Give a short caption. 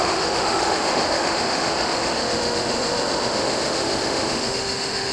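Cicadas buzzing in a steady, high, unbroken chorus. Underneath, a low humming tone comes and goes.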